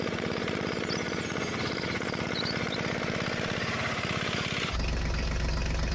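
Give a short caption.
Small engine running with a rapid, steady rattle.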